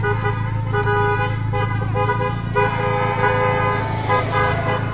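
Several car horns honking in overlapping blasts that start and stop, over the steady low hum of a car heard from inside its cabin.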